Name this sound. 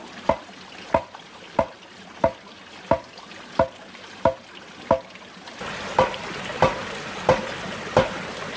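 bamboo strikes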